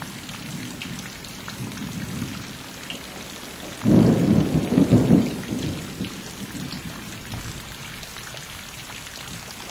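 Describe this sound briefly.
Thunder rumbling over steady rain.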